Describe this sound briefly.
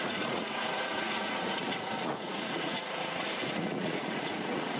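Eurocopter EC135 helicopter taking off.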